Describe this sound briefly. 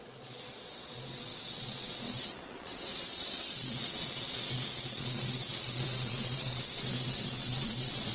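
Airbrush hissing as it sprays colour coats onto a guitar body.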